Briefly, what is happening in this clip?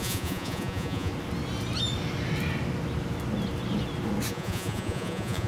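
Backyard ambience: a few faint, high bird chirps over a steady low hum.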